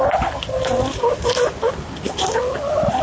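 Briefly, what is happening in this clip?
Hens making faint, drawn-out, wavering calls, several in a row and overlapping, with a few short clicks mixed in.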